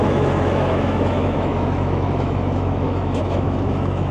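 Heavy diesel engine of a wheel loader running close by, a steady low drone that fades slightly as the machine moves off.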